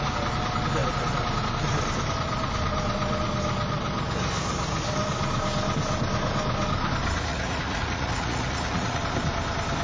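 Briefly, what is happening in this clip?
On board a MAN 18.220LF single-decker bus under way: the diesel engine and drivetrain run steadily, swelling and easing with the driving.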